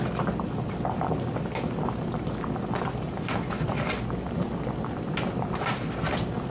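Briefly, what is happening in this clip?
Beef patties being pushed off a plate with a fork into a skillet of simmering gravy.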